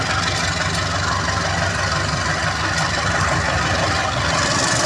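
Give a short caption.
Diesel-electric locomotive pulling a passenger train, coming slowly closer and passing near by with its engine running at a low rumble.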